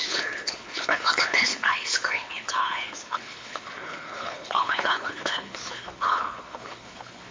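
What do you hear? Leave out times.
Whispering and quiet talk, with metal spoons clicking and scraping in a pint tub and soft chewing.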